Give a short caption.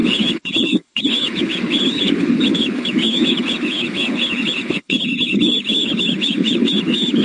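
Osprey chicks food calling: a continuous run of rapid, high whistled chirps over a steady low rush. The sound cuts out completely for a moment a few times.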